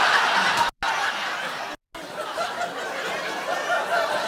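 Theatre audience laughing together in a long wave of laughter that slowly dies down. The sound drops out completely for a split second twice, about one and two seconds in.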